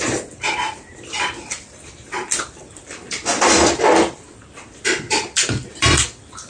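Close eating sounds of people chewing and smacking their lips over rice and curry, with hands mixing food on the plates. The sounds come in irregular bursts, loudest about halfway through and again near the end.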